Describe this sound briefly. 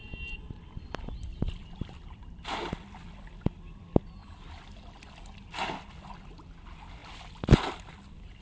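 Shallow river water splashing and sloshing as a bamboo polo fish trap is worked in it and lifted out dripping, with a few sharp splashes scattered through.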